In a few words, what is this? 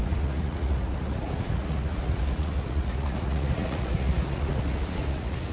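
boat engine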